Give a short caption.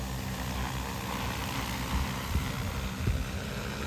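DJI Agras T10 agricultural spraying drone in flight: the steady hum of its four propellers.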